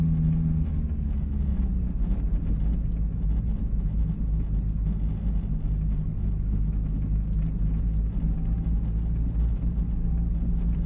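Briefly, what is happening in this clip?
Inside a car's cabin: steady low engine and tyre rumble while driving slowly over brick-paved streets.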